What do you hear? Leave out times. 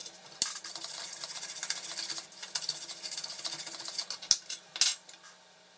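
Toothbrush bristles scrubbing the copper tracks of a Fiat 128 instrument-panel flexible circuit board in quick back-and-forth strokes, cleaning oxide off the contacts.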